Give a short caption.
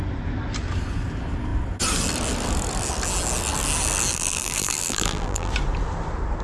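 Spinning reel clicking and ratcheting while a hooked carp is played on the rod, over a low rumble of wind on the microphone.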